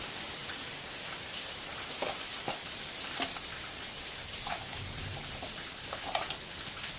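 Rustling of a plastic bag and light clicks of small metal parts as a hand rummages through it for a bolt, over a steady high hiss.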